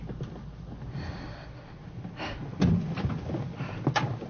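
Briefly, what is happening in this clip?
A series of sharp knocks and thumps at irregular gaps over a faint low rumble.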